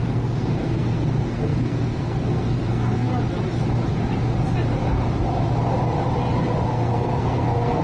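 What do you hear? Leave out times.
Inside a moving light rail car: the steady running noise of the train on the track, with a low steady hum.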